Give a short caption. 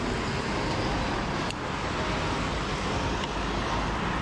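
Steady road and traffic noise, with wind buffeting the microphone as a heavy low rumble.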